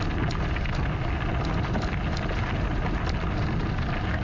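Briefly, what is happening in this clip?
Enduro mountain bike rolling fast down a loose gravel and stone track: a steady crunch of tyres over stones with many small rattles and knocks from the bike.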